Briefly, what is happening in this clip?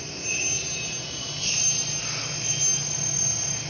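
A steady, high-pitched mechanical whine over a low hum, starting and stopping abruptly.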